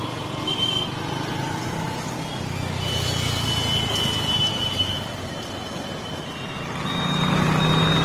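Street traffic with motorcycles and other vehicles running by. A high-pitched tone sounds for a couple of seconds midway. Near the end a nearby engine grows louder, with short high beeps repeating over it.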